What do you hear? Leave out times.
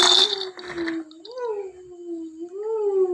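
A baby vocalizing in one long unbroken hum, its pitch rising and falling gently a few times, while being spoon-fed.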